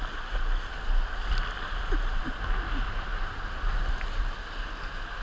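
Fast river current rushing and gurgling around a whitewater kayak, with a few light splashes of the paddle dipping in and a steady low rumble underneath.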